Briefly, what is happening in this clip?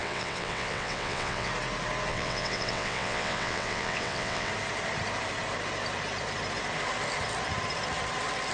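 Steady engine-like running sound.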